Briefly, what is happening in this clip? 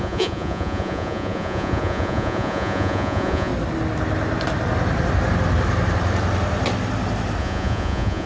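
Mitsubishi Fuso 8DC11 V8 diesel engine of a twelve-wheel self-loader truck running.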